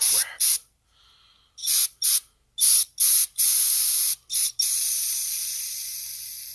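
Aerosol can of brake cleaner sprayed in a series of short hissing bursts, then one longer spray that steadily weakens and fades out as the can runs empty.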